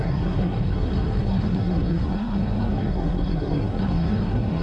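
Helicopter turbine engine and rotor running: a steady, loud noise heavy in the low end, with faint steady whining tones above it.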